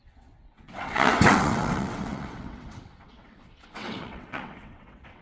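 A heavy scrape building to a loud thud about a second in, then a softer scrape and knock later on.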